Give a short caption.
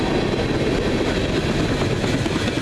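Coal train hopper cars rolling past at speed: a steady, unbroken roar of steel wheels on the rails with a clickety-clack of wheelsets over the track, and faint high-pitched steady tones above it.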